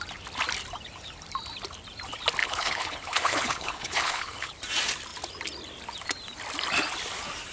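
Shallow water splashing and trickling as a set net holding eels is worked by hand in knee-deep water, with many small, sharp splashes scattered throughout.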